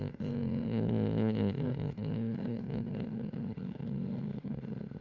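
A man laughing, long and drawn out, in a low continuous voice.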